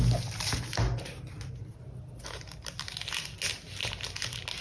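Plastic courier mailer bag handled on a table: two soft thumps in the first second as it is moved, then the plastic crinkling and crackling, with one sharper crackle about three and a half seconds in.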